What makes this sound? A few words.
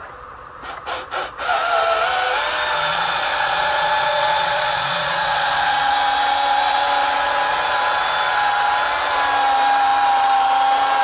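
rotary polisher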